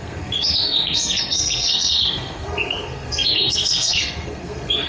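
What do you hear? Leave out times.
European goldfinch of the large 'major' type, caged, singing.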